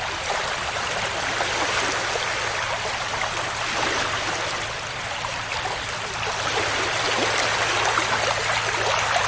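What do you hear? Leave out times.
Small waves washing onto a sandy beach.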